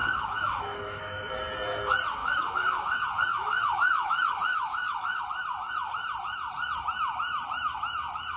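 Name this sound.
siren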